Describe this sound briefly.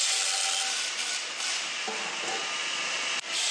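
Steady factory din.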